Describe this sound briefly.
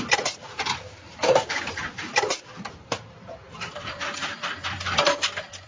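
Steel sheets clanking and knocking as they are handled and worked in a power press, many irregular sharp strikes, with a low machine hum underneath.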